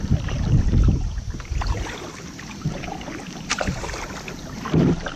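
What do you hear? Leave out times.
Kayak paddle strokes.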